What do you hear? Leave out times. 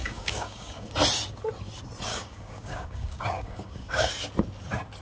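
Dogs panting and snuffling close to the microphone.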